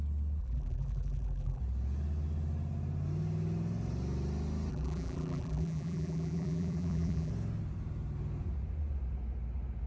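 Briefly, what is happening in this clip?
1971 Chevrolet Chevelle's rebuilt 454 big-block V8, heard from inside the cabin while the car accelerates.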